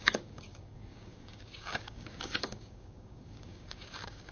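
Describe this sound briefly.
Paper word strips being handled and put up on a whiteboard.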